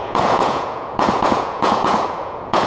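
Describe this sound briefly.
Pistol shots from a competition stage run.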